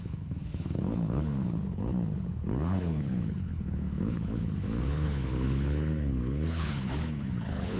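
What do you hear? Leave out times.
Dirt bike engines revving on and off the throttle, pitch climbing and dropping over and over, with several bikes running at once.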